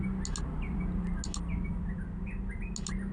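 Computer mouse clicking four times, each click a quick pair of ticks, over a low steady hum.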